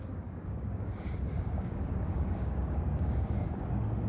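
Low steady rumble of street traffic, slowly growing louder.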